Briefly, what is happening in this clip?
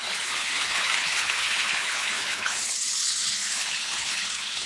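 N scale model trains running on sectional track: a steady rolling rattle of small wheels on the rails that swells as a train nears, with the level changing abruptly several times.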